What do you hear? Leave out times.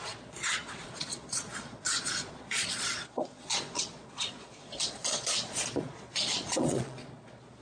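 Heavy 140 lb cold-press Arches watercolour paper torn by hand along a guideline.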